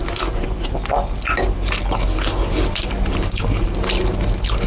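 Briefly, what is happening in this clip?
Close-miked chewing and wet mouth sounds of a person eating rice and chicken curry with his hand, with scattered small smacks and clicks, and fingers squishing and mixing rice on the plate.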